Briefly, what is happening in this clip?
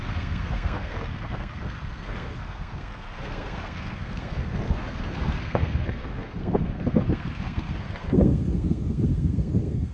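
Wind blowing across the microphone and water rushing along the hull of a small sailboat under sail in a strong breeze.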